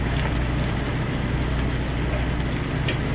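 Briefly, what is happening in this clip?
Seasoned goat meat sizzling as it browns in oil in an electric skillet, turned with a fork that clicks against the pan a few times. Underneath runs the steady low hum of the truck's idling engine, the loudest sound.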